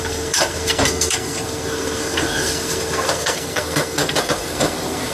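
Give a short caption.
Scattered light metallic clicks and knocks as the complete front hub and brake drum of an Eicher Pro 3015 truck are worked off the axle spindle by hand.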